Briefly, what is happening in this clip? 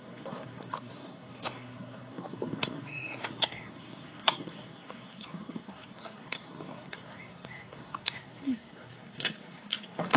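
Mouth sounds of a person eating mango slices: irregular sharp smacks and clicks of the lips and teeth as the flesh is bitten and sucked off the peel, with chewing.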